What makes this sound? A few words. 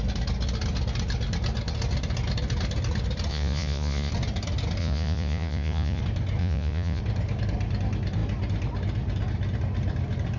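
car engine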